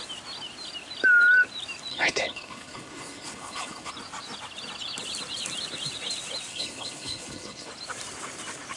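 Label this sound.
whistle and rustling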